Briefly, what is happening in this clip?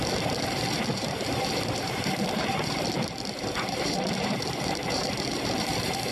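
Road racing bicycle in motion: a rapid, steady mechanical rattle and whir carried into the handlebar-mounted camera, with wind and road noise.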